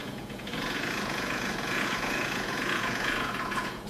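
A hand-cranked pasta machine's steel rollers and crank gearing turning, a faint steady whirring, as a sheet of egg pasta dough is fed through on thickness setting two. The sound stops just before the end as the sheet comes out.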